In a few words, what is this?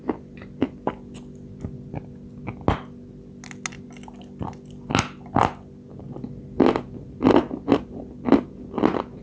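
chewing chalk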